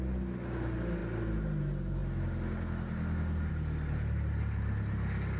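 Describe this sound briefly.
The 4DR30 inboard diesel engine of a double-engine bangka fishing boat is running loudly.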